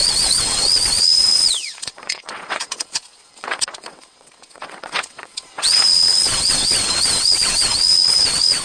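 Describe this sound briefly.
Plunge router running and cutting plywood on a circle-cutting jig.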